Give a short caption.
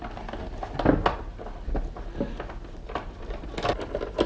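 Plastic toy cash register being taken apart by hand: a screwdriver working its screws.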